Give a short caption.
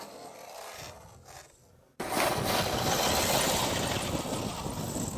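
A small electric RC truck scraping and tumbling on frozen dirt and rock as it flips over.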